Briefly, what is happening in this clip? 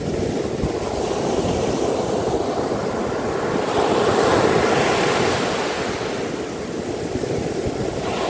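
Ocean surf breaking and washing up a sandy beach.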